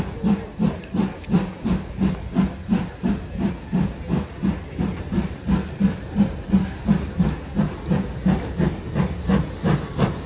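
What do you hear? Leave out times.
Steam locomotive running into the platform with a regular rhythm of beats, growing louder as it approaches.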